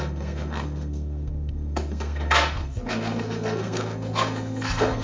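Latex balloons squeaking and rubbing as they are twisted and handled by hand: a string of sharp squeaks and rubs, the loudest about two seconds in.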